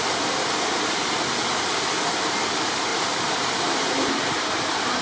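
A steady rushing noise, like running water, that holds at an even level throughout.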